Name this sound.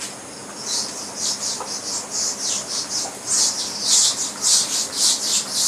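whiteboard eraser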